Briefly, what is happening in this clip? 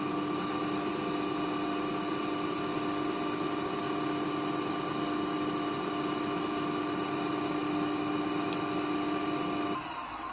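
Record Power wood lathe's motor switched on, running at a steady speed with an even hum.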